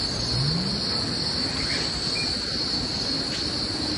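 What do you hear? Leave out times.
Steady, high-pitched chorus of insects with an even pulsing beat.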